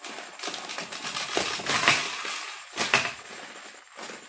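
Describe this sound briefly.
Plastic bag of aquarium soil crinkling and rustling as it is handled.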